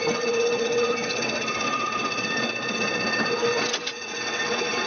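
Manx Electric Railway crossbench tramcar running along the track, heard from on board: a steady rush of wheels on rails with several steady high whining tones over it. A sharp click comes just before a brief dip in loudness about four seconds in.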